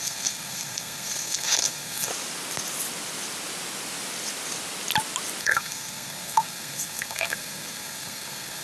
Mollerup skov, Risskov, Danmark - Under water recording of lake in Mollerup Forrest
Drips and splashes from the microphone landing in the water of a small lake. Also contains sounds from the microphone touching the stone and plants on the bottom of the lake.
Recorded using a Hydrophone for under water recordings.
Risskov, Denmark, 2 June, ~14:00